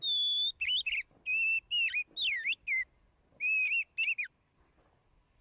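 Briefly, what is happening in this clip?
Oriental magpie-robin singing.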